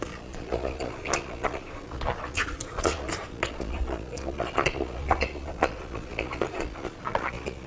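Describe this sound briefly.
Close-miked eating sounds: a man chewing and smacking mouthfuls of rice and curry eaten by hand, with frequent irregular sharp clicks.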